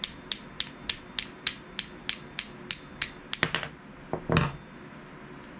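Small tack hammer tapping steadily, about three strokes a second, on the steel tang of a WWII EGW combat knife to knock loose a handle part that rust is holding on. The tapping breaks into a few quicker knocks and one heavier knock a little past the middle, then stops.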